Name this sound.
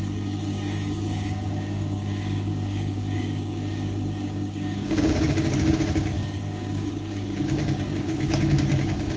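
sewing machine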